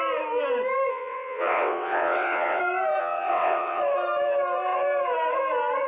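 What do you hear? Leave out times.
Two Siberian huskies howling together in long, wavering, overlapping howls.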